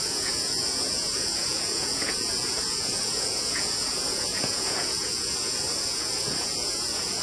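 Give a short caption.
Steady high-pitched drone of a tropical insect chorus, unbroken throughout.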